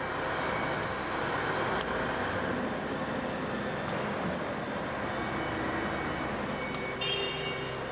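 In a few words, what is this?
metal lathe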